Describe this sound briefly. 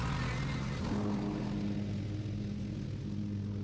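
Ride-on lawn mower running steadily while mowing.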